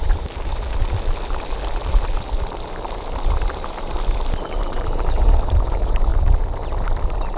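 Snake gourd and lentil kootu bubbling and popping steadily in a large aluminium pot over a wood fire, a dense patter of small bubble pops, with a low rumble underneath.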